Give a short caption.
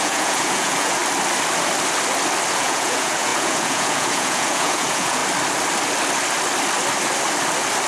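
Small rocky stream rushing and cascading over stones, a steady, unbroken sound of running water.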